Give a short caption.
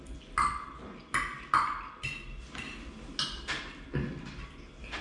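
A metal fork clinking and scraping against a ceramic dinner plate while picking up food, a handful of sharp clinks with a short ring.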